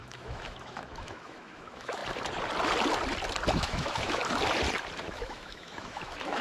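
A hooked brown trout, about 17 inches, thrashing and splashing at the surface as a landing net is dipped into the water to scoop it up, over the steady rush of a shallow river. The splashing starts a little under two seconds in and eases off about three seconds later.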